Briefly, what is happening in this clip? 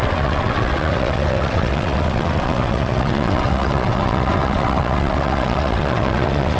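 Vehicle driving, heard from inside the cab: a steady low rumble of engine and road noise.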